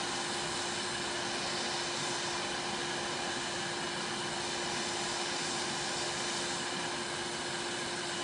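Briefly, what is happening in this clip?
Hot air rework station blowing a steady hiss of hot air at 50% airflow onto an SMD IC, with a steady hum underneath, melting the solder beneath the chip so it can be lifted off.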